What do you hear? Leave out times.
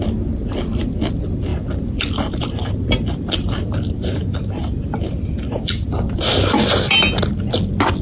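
Close-up eating sounds.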